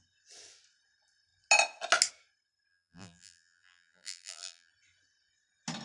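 Frying pan and plate clinking and knocking against the metal grate of a small gas stove as the pan is lifted off and set back on: a loud cluster of clinks about one and a half seconds in, a dull knock, then scattered lighter clicks.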